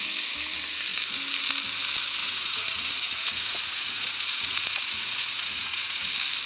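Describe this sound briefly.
Beef slices sizzling in a hot cast-iron skillet, a steady high hiss throughout.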